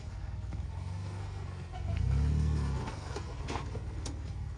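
Off-road vehicle's engine running low at crawling speed, then revving briefly up and back down about two seconds in as it climbs over rock. A few short sharp knocks follow.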